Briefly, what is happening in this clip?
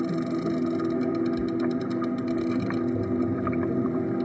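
A steady low drone of several held tones, like a motor, with scattered faint clicks.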